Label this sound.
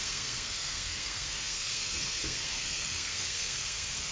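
spray gun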